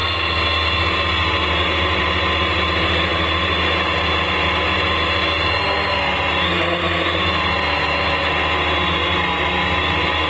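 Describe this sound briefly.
Hexacopter's six electric motors and propellers whining, heard up close from the airframe: several steady tones that waver slightly together in pitch as the motors adjust during the climb.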